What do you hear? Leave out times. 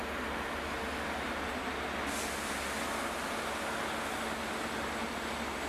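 A Great Western Railway Class 43 HST (InterCity 125) rolls past with its diesel power cars running.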